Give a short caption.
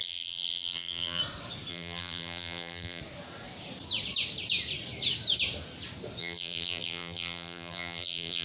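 Bird-like high chirps repeated in quick runs.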